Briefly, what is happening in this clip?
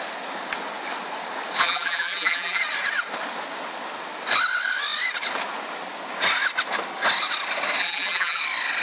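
Radio-controlled crawler truck's electric motor and gears whining in stop-start bursts, rising and falling in pitch as the throttle is worked, with sharp clicks between bursts. A steady hiss of running creek water sits underneath.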